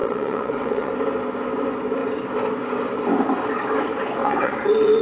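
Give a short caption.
Soundtrack of a horror film's cursed videotape playing through an old CRT television's speaker: a dense, scratchy noise drone.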